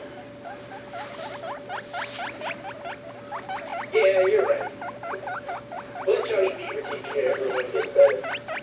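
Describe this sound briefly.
Baby guinea pigs squeaking.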